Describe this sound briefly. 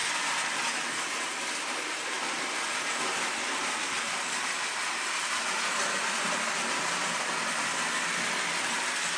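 Distler H0 battery-powered toy train running on its track: a steady whir of the small motor mixed with the rattle of the wheels.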